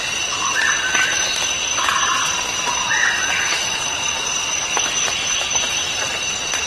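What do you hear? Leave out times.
Ambient nature sounds: a steady high-pitched insect chorus.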